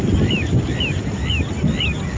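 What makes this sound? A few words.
animal call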